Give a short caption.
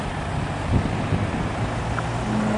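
Truck engine running steadily to drive a truck-mounted hydraulic crane while it hoists a load.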